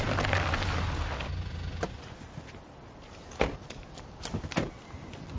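A car slowing to a stop, its engine and tyre noise fading away over the first second and a half. Then come a few sharp clicks and knocks as the driver's door is unlatched and opened.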